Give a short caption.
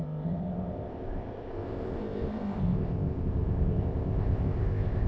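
Honda CB650R's inline-four engine under way.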